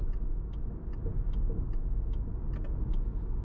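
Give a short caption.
A car driving on city streets: a steady low rumble of tyre and engine noise.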